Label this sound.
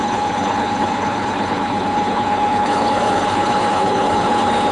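lathe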